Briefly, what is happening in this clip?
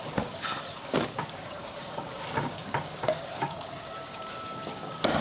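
Water splashing and trickling steadily, with scattered small knocks and clatters.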